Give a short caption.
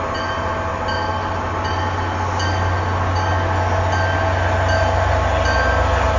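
MBTA commuter rail train passing close by at speed, its diesel locomotive's deep engine rumble building as it comes and the coaches running past.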